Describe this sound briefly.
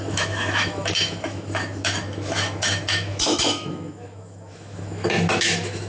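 Metal spoon scraping and tapping a small pan against the rim of a stainless steel mixer jar, a busy run of quick clinks and scrapes.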